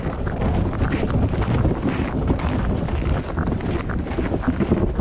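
Wind buffeting the microphone: a continuous, uneven rushing noise, heaviest in the low end.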